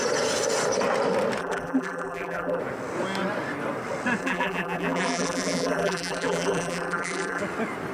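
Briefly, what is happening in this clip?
Radio-controlled monster trucks racing on a dirt track, their motors and drivetrains running with a whine that rises and falls in pitch.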